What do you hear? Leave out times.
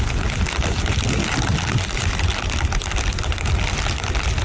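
Heavy rainforest rain falling steadily, a dense even hiss with a low rumble underneath. The downpour swells louder a little past the three-quarter mark.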